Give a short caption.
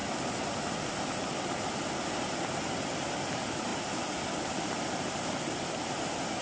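Floodwater rushing and churning over rocks and concrete culvert pipes.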